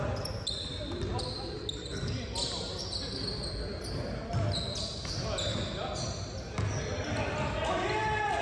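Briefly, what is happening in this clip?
A basketball bouncing on a hardwood gym floor, with players' voices echoing in a large gym.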